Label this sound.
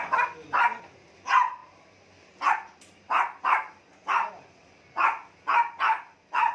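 dog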